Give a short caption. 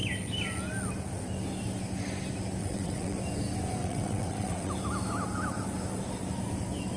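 Birds calling.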